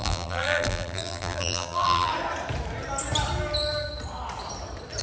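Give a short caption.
Basketball being dribbled and bouncing on the hardwood court of a large gymnasium during a game, with voices of players and spectators throughout.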